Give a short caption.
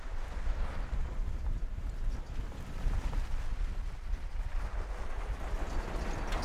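Truck driving on a gravel dirt road.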